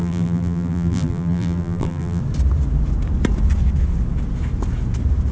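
Tennis balls being struck by rackets and bouncing during a rally: about five sharp pops, one every second or two. Under them runs a steady low rumble that gets louder a little before halfway.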